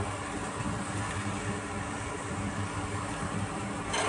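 A steady low machine hum, with a brief soft rustle near the end.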